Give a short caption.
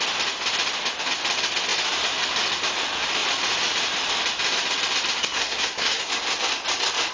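Mine-train roller coaster running fast along its track in a dark tunnel: a loud, continuous rumble and clatter of wheels with rushing air.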